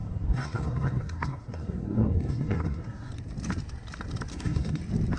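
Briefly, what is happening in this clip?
Mountain bike rolling fast down a dirt and gravel trail: tyres crunching over loose stones, the bike rattling and knocking over bumps, with wind rumbling on the microphone.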